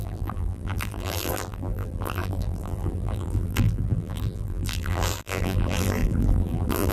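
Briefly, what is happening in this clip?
Close-miked eating of fish curry with rice by hand: chewing and wet mouth sounds, with many short sharp clicks.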